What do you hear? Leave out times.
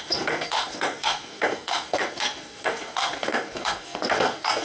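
Table tennis rally.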